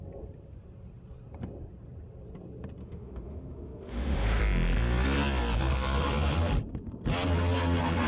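Milwaukee Hackzall one-handed reciprocating saw, fitted with a windshield cut-out blade, starting about four seconds in and running loudly as it cuts the windshield out. It stops for about half a second just before seven seconds, then starts again. A few faint clicks come before it starts.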